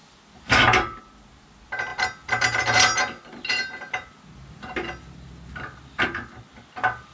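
A steel mounting plate, hitch bracket and bolts clanking and rattling against the caravan's steel chassis while they are held in place and the bolts fitted loosely by hand. The clanks come as short, irregular knocks, busiest about one and a half to two and a half seconds in.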